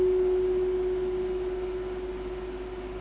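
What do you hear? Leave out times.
A single note on a Stratocaster-style electric guitar, played through an amp, ringing out after being plucked and slowly fading as it sustains.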